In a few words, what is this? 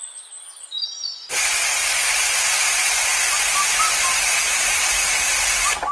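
birdsong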